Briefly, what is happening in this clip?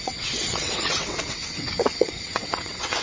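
Drinking from a glass bottle.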